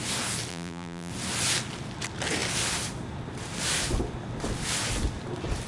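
A hiss that swells and fades about once a second, six times in all, with a few faint low thuds in the second half.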